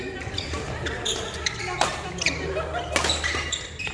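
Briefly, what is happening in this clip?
Badminton rackets striking a shuttlecock in a doubles rally: sharp hits at irregular intervals, ringing in a large hall, with players' voices beneath them.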